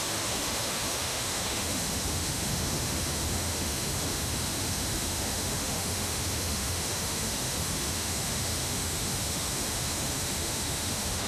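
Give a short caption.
Loud, steady rushing noise in a C-17's cargo hold in flight: wind through the open paratroop door and the jet engines, with a faint high whine. The noise shifts in character a few times.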